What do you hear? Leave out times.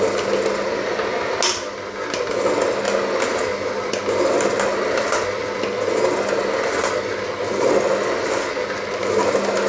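Electric hand mixer running steadily as its beaters work a thick dough in a small steel pot, with scattered sharp clicks.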